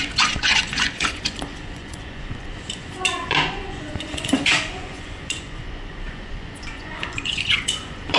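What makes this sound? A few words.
spoon and pan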